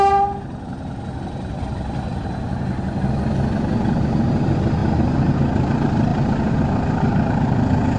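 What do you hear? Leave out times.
Diesel-hauled passenger train running, heard from an open coach window.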